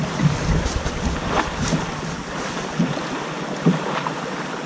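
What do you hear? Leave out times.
Wind buffeting the microphone over a boat on open water, with faint knocks and ticks as a small bass just lifted from the water is handled and unhooked.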